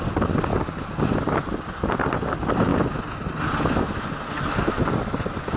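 Strong gusty wind buffeting the microphone, a loud low rush that swells and eases from moment to moment.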